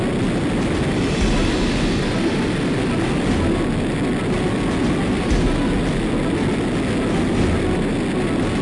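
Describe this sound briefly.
Steady rushing airflow noise buffeting a camera mounted under a jet aircraft's wing in flight.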